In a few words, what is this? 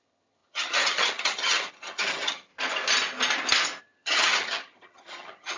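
metal files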